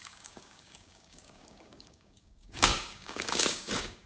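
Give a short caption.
Glossy slime studded with small beads being squeezed, pressed and stretched by hand: dense runs of clicking and crackling pops, in bursts with a few short pauses between handfuls.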